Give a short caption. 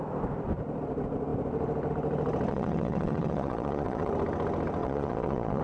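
Motorcycle engine running steadily at road speed, with wind rumbling on the microphone.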